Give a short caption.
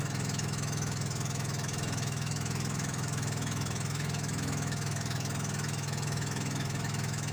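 Outrigger boat's engine running at a steady speed under way, a constant low drone with an even hiss over it.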